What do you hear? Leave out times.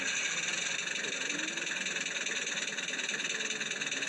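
Sound module of a G-scale model diesel locomotive: after a short quiet start, a steady diesel engine running sound cuts in suddenly and holds evenly.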